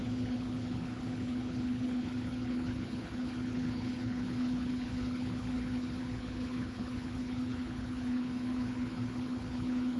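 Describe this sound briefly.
Sharp SV-4328SX CNC vertical machining center switched on and running with a steady hum.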